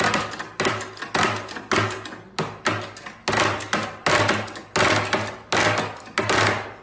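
A steady series of sharp knocks, about two a second, each dying away in a short ringing tail.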